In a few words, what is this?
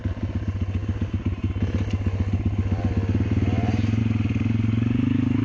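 dirt bike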